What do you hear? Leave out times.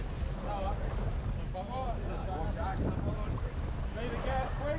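Wind buffeting the microphone aboard a boat at sea, over a steady wash of water along the hull, with faint voices in the background.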